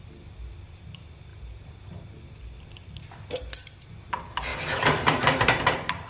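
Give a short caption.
Wooden chopsticks rapidly stirring beaten eggs in a nonstick frying pan, a fast run of scraping and clicking against the pan while it is shaken on the burner.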